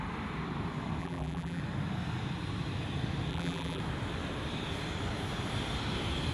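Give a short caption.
Dassault Falcon 7X's three Pratt & Whitney Canada PW307A turbofans at take-off power: a loud, steady jet roar with a high whine, as the trijet rolls, lifts off and climbs away.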